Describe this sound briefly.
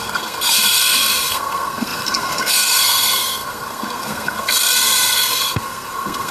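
Scuba diver breathing through an open-circuit regulator underwater.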